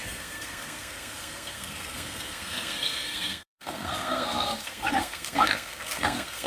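Pigs grunting in short, irregular bursts through the second half, after a brief cut in the sound. Before that there is only a steady faint background hiss.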